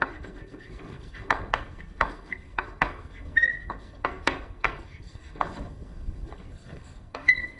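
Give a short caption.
Chalk writing on a chalkboard: a quick run of short scratchy strokes and taps.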